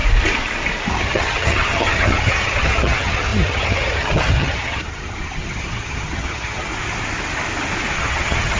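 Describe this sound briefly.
Hikers' footsteps on a forest trail over a steady outdoor hiss.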